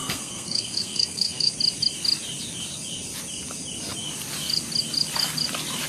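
Crickets chirping: a run of about eight quick, even high pulses, a second run of five near the end, and a fainter repeating chirp under a steady high insect hiss.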